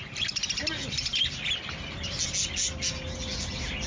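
A flock of budgerigars (parakeets) chattering, with many quick high chirps and warbles overlapping throughout.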